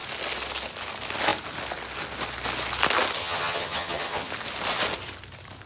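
Plastic crinkling and rustling as something is handled for about five and a half seconds, with louder surges about a second and a half and three seconds in, then fading.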